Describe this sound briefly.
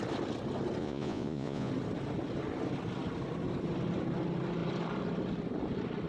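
Ford Trimotor's three radial engines and propellers at takeoff power, climbing out.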